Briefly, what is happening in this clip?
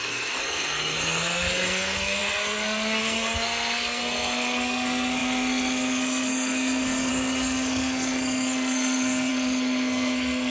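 A small homemade steam turbine fed from a 100 psi woodstove boiler.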